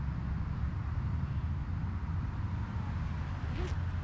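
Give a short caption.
Steady low outdoor rumble.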